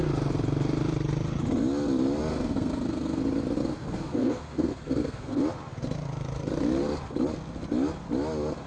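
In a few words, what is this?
motorcycle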